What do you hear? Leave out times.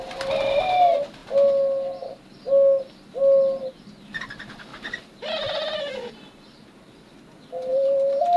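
Doves cooing.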